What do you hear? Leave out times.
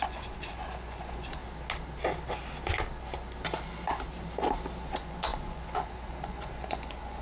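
Scattered clicks, taps and short scrapes of a small pointed hand tool prying inside a plastic battery case to work the caulked-in cell pack loose.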